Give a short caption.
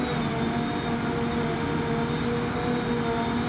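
Claas Jaguar 950 self-propelled forage harvester working under load, chopping grass with a tractor alongside: a steady, loud engine drone with a high whine.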